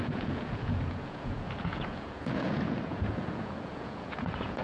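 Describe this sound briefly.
Aerial firework shells bursting with a series of sharp bangs at uneven intervals, each trailed by a rumbling echo.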